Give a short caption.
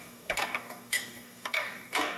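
Irregular metallic clicks and clinks of a wrench on the fuel injection line nuts of an 8.3L Cummins diesel, closing the lines back up after bleeding air out of them, over a steady low hum.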